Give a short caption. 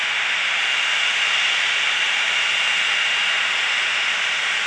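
Cessna Citation XLS+ business jet's twin Pratt & Whitney PW545C turbofans at taxi power: a steady hissing whine with a thin high tone.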